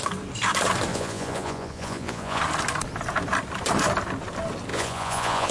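A dove cooing in the background, with a few short sharp knocks.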